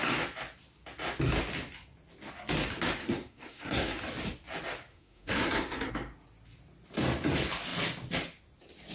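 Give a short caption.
Shipped cardboard box being unwrapped by hand: irregular bursts of tearing and rustling as its plastic wrapping and packing tape are pulled off, with a few sharp knocks against the box.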